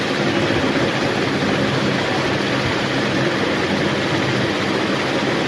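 Steady background room noise: an even hiss with a faint low hum underneath, unchanging throughout.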